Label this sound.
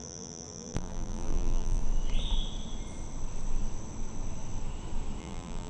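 insects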